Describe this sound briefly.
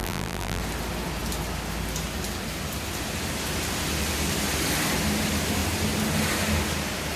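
Steady rain falling, an even hiss.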